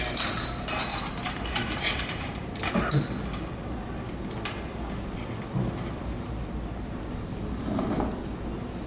Slovenska ulica, Tyrševa ulica, Maribor, Slovenia - corners for one minute
one minute for this corner - slovenska ulica, tyrševa ulica
7 August